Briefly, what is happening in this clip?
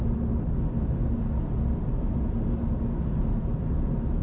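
Car on the road: steady rumble of tyres and engine with a constant low hum.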